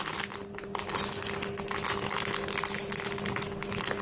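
A crinkly plastic blind-bag packet being crumpled and pulled open by hand, giving an irregular run of small crackles throughout.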